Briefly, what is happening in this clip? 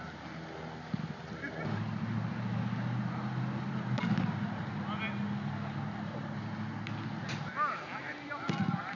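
A goalkeeper volleying footballs out of his hands.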